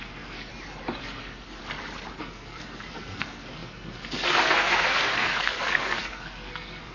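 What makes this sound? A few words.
water splash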